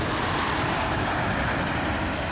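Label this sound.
traffic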